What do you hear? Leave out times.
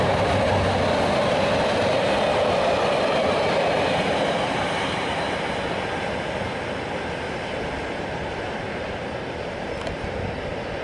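Freight train of tank wagons hauled by an electric locomotive passing.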